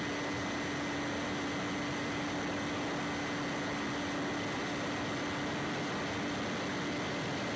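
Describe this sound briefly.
Electric motor and pusher propeller of a Bix3 FPV model plane in flight: a steady whine over rushing wind noise.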